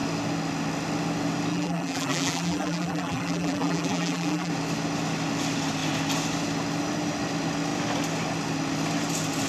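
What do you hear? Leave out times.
JCB backhoe loader demolishing concrete.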